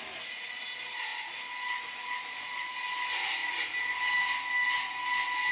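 Horizontal band sawmill running, a steady mechanical whine from the saw and its electric motors that grows louder and rougher from about three seconds in.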